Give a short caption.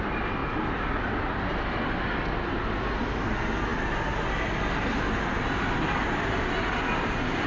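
Steady background noise of a large hall, with no distinct clicks or knocks.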